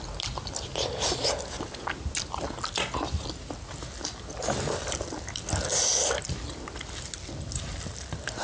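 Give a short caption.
Close-miked chewing of rice and curry eaten by hand, with wet mouth clicks and lip smacks throughout.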